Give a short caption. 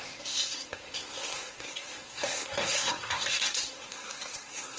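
Hands working crumbly ragi dough in a metal pan: fingers scraping, pressing and patting the dough against the metal.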